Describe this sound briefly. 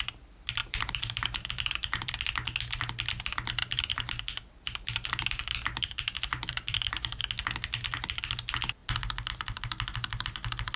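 Typing on a Jamesdonkey RS2 3.0 gasket-mounted mechanical keyboard in stock form, with factory-lubed Gateron G-Pro Silver linear switches, an FR4 plate, foam dampening and PBT keycaps: quick, steady keystrokes with a few short pauses. The typing sound is clean, poppy and not too loud.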